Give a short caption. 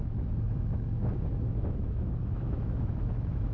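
Motorcycle riding on the open road: the engine runs as a steady low hum under heavy wind buffeting on the microphone.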